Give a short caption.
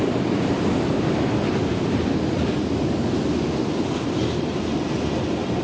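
Freight train of open wagons rolling past close by.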